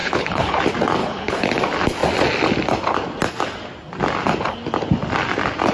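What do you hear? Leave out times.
Many fireworks and firecrackers going off around the area.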